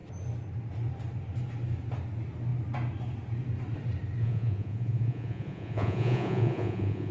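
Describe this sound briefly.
A steady low rumble, with a few faint knocks.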